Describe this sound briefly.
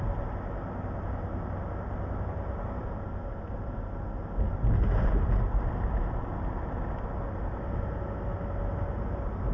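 Steady engine and road noise of a truck at highway speed, heard inside the cab.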